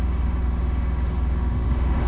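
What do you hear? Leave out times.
An engine running steadily with an even low drone.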